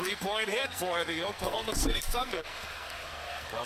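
Basketball game broadcast audio: a TV commentator talking at low level, with a single thud about halfway through, like a basketball bouncing on the hardwood court.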